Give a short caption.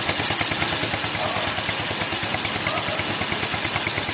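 Small motorboat engine running steadily under way, with rapid, even firing pulses over the churn of water in the wake.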